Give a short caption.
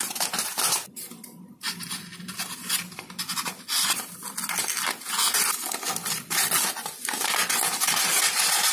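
Masking tape being pulled and torn and pressed onto XPS (Depron) foam parts, with the foam rubbing under the hands.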